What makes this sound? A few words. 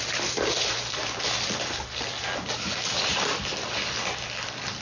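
plastic packaging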